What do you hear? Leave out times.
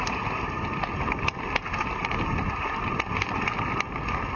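Mountain bike descending a rocky dirt trail, heard from a camera riding with it: a steady rush of wind over the microphone with the constant rattle and clatter of the bike and its tyres over stones and gravel.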